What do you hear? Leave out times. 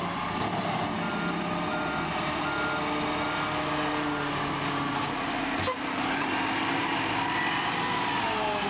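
Garbage truck at work.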